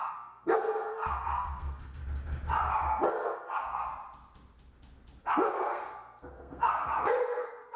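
German Shepherds barking loudly at a door: a run of barks, a pause of about two seconds, then more barks. This is alarm barking set off by a knock on the door.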